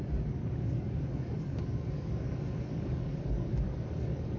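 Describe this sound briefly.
Car cabin noise while driving: a steady low rumble of engine and tyres on the road, with a few brief low thumps.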